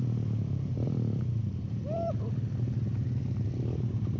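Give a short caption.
Small single-cylinder mini bike and pit bike engines running at low revs close by. The engine sound is steady, with slight rises and falls in revs.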